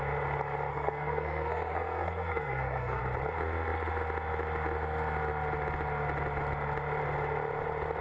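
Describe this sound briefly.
Motorcycle engine running under way, its pitch rising and falling with the throttle and dipping briefly a few times, with steady road and wind noise.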